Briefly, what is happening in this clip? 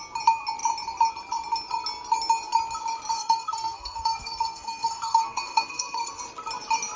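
Many livestock bells on a flock of sheep and goats, jingling and clanking without a break as the animals move.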